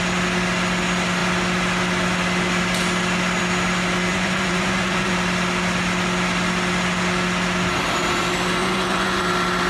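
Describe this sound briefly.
Steady hum and whoosh of running machinery in a truck repair bay, with a constant low tone.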